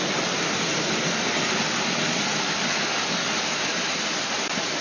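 Märklin H0 model trains running on the layout's metal track: a steady whirring rumble of their electric motors and wheels on the rails.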